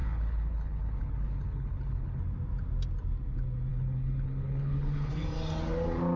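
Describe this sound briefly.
Steady road and engine rumble inside a Citroën's cabin, with other cars swishing past a few times.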